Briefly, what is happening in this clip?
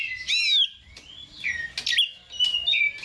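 An oriental magpie-robin singing hard and without let-up: fast, varied whistled and warbled phrases broken by many sharp clicks.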